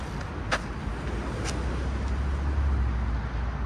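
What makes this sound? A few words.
rumble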